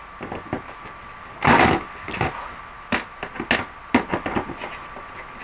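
Grey plastic grille door of a Trixie Capri 1 pet carrier being fitted into the carrier's front opening: a series of light plastic clicks and knocks, the loudest about one and a half seconds in.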